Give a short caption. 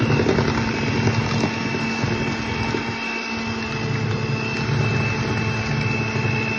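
Electric hand mixer running steadily, its beaters churning dry, crumbly cookie dough in a stainless steel bowl, with a constant motor whine.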